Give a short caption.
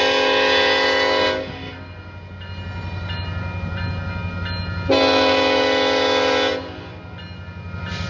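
Union Pacific SD70ACe diesel locomotive blowing its Nathan K5LLA five-chime horn in the grade-crossing pattern: long, long, short, long.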